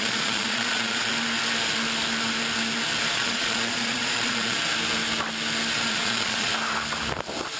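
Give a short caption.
Multicopter drone's motors and propellers running in flight.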